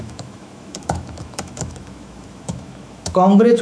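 Computer keyboard being typed on: a run of irregular, fairly faint key clicks as a word is typed out. A man starts speaking near the end.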